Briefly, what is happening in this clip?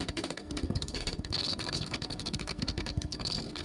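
Stone pestle mashing garlic cloves and butter in a stone mortar.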